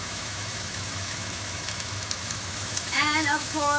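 Sliced onion, ginger and garlic sizzling in hot oil in a stainless steel sauté pan, stirred with a wooden spatula that gives a few light clicks against the pan midway. A voice starts speaking about three seconds in.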